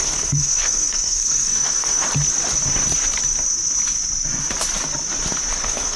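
A steady, high-pitched drone of forest insects runs throughout, with rustling and snapping of undergrowth and a couple of short low knocks as branches and vines are grasped and pushed aside.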